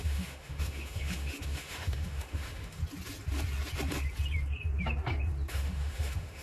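Bubble-wrap packaging crinkling and rustling as it is pulled off and handled, in many short crackles, over a choppy low rumble of wind on the microphone.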